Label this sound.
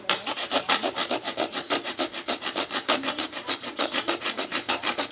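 knife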